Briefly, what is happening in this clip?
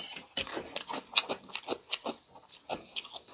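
Close-miked eating by two people: chewing and biting with many short wet smacks and clicks, as rice mixed with dal and fried bitter gourd is eaten by hand.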